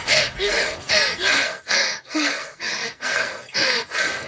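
A woman panting hard and out of breath, quick voiced breaths in and out about two a second.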